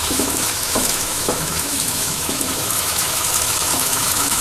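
Whole moong, potato and brinjal pieces sizzling steadily in oil in a nonstick kadai, with a wooden spatula stirring and scraping through them in the first few seconds.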